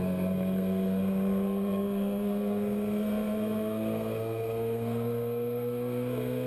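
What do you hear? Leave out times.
Honda CRX race car engine heard from inside the car at racing speed, pulling up through the revs.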